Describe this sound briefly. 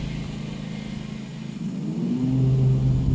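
Lawn mower engine running, fading and dropping in pitch.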